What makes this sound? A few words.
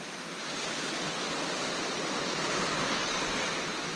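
ocean waves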